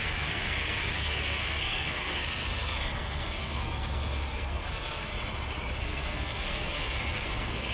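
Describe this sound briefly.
Axial SCX10 II radio-controlled rock crawler's electric motor and geared drivetrain whirring steadily as it crawls along.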